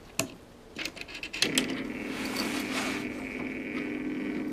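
A few sharp clicks as the time switch is set, then about a second and a half in the feeder's small electric motor starts and runs with a steady hum, switched on by the timer relay to turn the food-outlet shutter.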